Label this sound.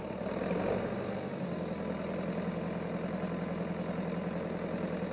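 tractor engine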